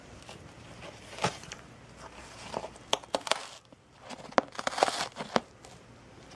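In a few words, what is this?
cat chewing cardboard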